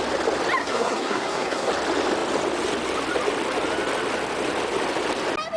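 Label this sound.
running water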